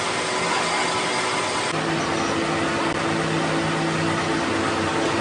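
Metal lathe running, a steady mechanical running noise. About one and a half seconds in it changes to a steadier low hum, which stops shortly before the end.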